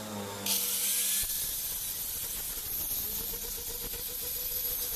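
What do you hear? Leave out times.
Electric angle grinder grinding a steel sickle blade.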